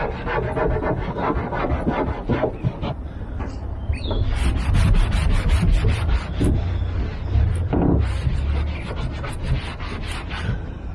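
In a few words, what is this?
scrubbing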